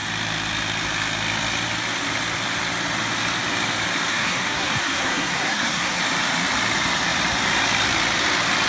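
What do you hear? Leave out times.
TAFE 45 DI 4x4 tractor's three-cylinder diesel engine running steadily under load as it works through a flooded paddy field and climbs onto a bank.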